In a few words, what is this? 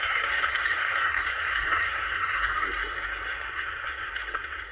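applause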